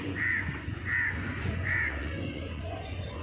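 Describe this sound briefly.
Birds calling.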